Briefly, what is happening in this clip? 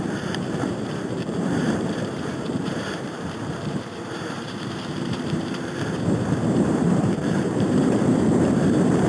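Wind buffeting the microphone of a camera on a moving bicycle.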